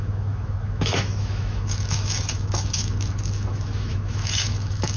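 Costume jewelry clinking and rattling as hands rummage through a pile of necklaces, beads and bracelets on a cloth: a scatter of small clicks, busiest from about two to three and a half seconds in, over a faint steady hum.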